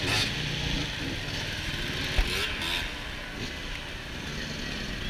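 Distant enduro motorcycle engines revving unevenly, faint under a steady outdoor background noise.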